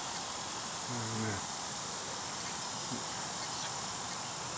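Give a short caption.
Steady, high-pitched drone of insects, unbroken through the whole stretch.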